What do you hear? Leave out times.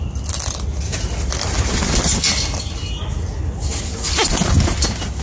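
Sulphur-crested cockatoo biting and crunching a biscuit held in its foot: many small sharp crunches and clicks of the beak on the biscuit.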